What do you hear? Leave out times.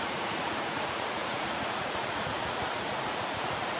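Fast-flowing river water rushing over rapids and rocks, a steady even wash of noise.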